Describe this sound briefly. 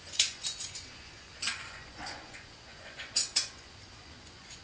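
Loose steel sprockets and spacers of a Shimano XT 10-speed cassette clinking against each other as they are handled and slid onto the freehub body: irregular light metallic clicks and jingles, some in quick clusters.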